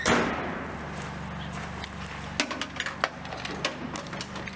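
An engine running with a steady low hum. A sudden loud clatter comes just after the start, then a run of sharp knocks and clicks in the middle as metal equipment is handled.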